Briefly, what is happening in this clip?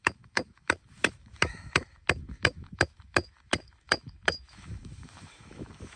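A tent stake being hammered into frozen ground with the head of an ice axe.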